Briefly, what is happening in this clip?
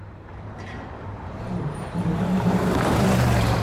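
Road traffic.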